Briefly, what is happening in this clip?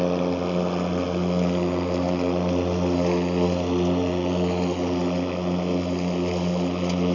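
Mowrator S1 remote-controlled battery lawn mower running as it cuts grass. Its spinning blade and motor make a steady hum with a rushing of air and clippings.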